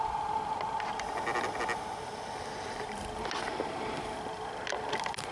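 Footsteps through forest undergrowth, with small crackles of twigs and dry litter and two sharp twig snaps, about three and a half seconds in and again a second or so later. A faint steady whine fades out about half a second in.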